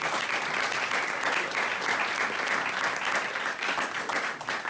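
Small audience applauding, dense hand-clapping that dies away near the end.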